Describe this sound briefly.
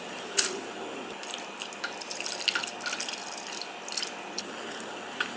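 Udon noodles being stirred and lifted with wooden chopsticks in a pot of water: small splashes and drips, with sharp clicks of the chopsticks against the pot, over a steady hiss.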